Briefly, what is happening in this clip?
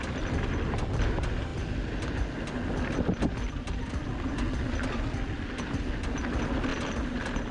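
Mountain bike riding a dirt trail: a steady, loud rumble of tyres over the ground, with wind buffeting the microphone.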